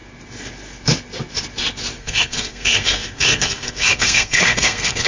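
Kitchen knife scraping and cutting along a raw fish fillet on a plastic cutting board as the skin is taken off: a quick, irregular run of short scraping strokes starting about half a second in.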